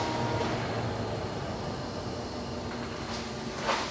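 Electric-car charging noise in a garage: a steady tone and low hum from a charging Tesla Model Y shut off within the first second or so and the sound drops, leaving only the quieter steady charging noise of a Tesla Model 3. A short knock near the end.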